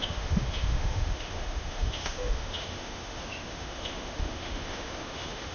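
Outdoor ambience with short high chirps from a small animal, repeating roughly every half second, over a low rumble.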